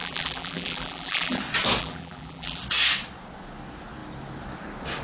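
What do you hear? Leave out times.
Aerosol brake cleaner sprayed from a can onto the engine in several short hissing bursts.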